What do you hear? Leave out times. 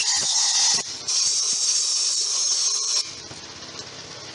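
A compressed-air gun blasts through a Suzuki Alto carburetor to blow out water and petrol.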